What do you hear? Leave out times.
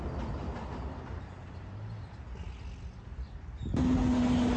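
Diesel semi-truck engines running in traffic. First a bobtail tractor unit drives ahead.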